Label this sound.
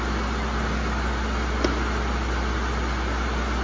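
machine hum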